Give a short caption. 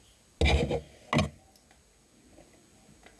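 Close handling noise: objects being picked up, scraped and knocked about near the microphone. It comes in a few loud bursts.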